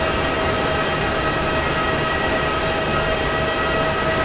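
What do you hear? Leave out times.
Jet engines of a Lufthansa Boeing 747-8 (GE GEnx) on the runway, making a steady whine of several held tones over a rumble.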